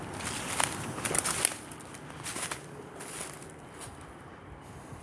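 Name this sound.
footsteps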